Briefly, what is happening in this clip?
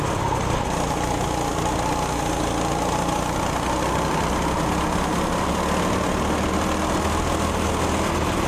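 200cc go-kart engine running flat out around the track. Its note rises and falls over the lap as the throttle is worked through the corners.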